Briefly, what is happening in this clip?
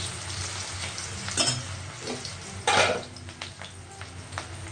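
Onions sizzling as they fry in hot oil in a pan, being stirred, with a spatula clanking against the pan a few times. The sizzle starts loud and slowly dies down.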